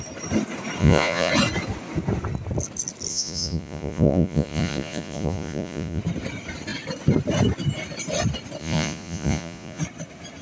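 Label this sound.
train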